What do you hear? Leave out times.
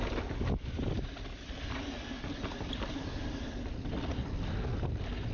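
Wind buffeting a GoPro Hero 8's microphone on a fast downhill mountain bike run, with the tyres running over a dirt trail and the bike rattling over bumps. The sound drops out briefly several times.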